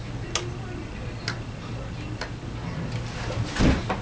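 Three sharp ticks, evenly spaced about a second apart, over a faint steady low hum, followed by a brief rustle of movement near the end.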